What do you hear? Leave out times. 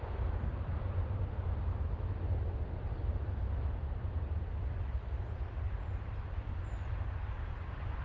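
Wind buffeting an outdoor microphone: a steady, gusty low rumble with noise over it, and a few faint high chirps.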